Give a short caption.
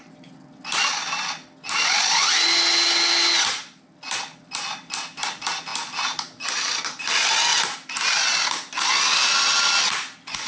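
Avid Power 20V cordless 1/2" impact wrench (MCIW326) running free with no load as its trigger is pulled: a short burst.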